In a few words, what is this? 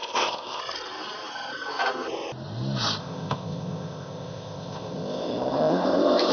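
car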